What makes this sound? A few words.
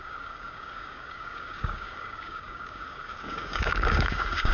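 stream water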